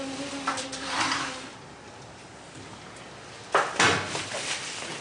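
Glass door opening and people coming in with plastic grocery bags: a steady tone for the first second and a half, bag rustling, then two sharp knocks about four seconds in as the bags are handled and set down.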